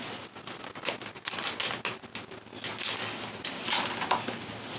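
Comic books in plastic sleeves being handled and turned over: crinkling and rustling in short, irregular crackles, with a few louder clusters.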